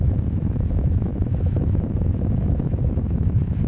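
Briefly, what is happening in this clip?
Steady low rumble of wind buffeting an outdoor microphone, with no clear pitched engine note.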